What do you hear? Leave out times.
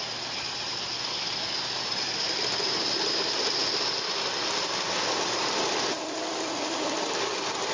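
Gauge 1 live-steam Aster Union Pacific Challenger locomotive running past with a long train of hopper cars.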